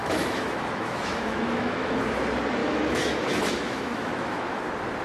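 Boxing gloves smacking during sparring: a few sharp hits, two of them close together about three seconds in, over a steady background hiss.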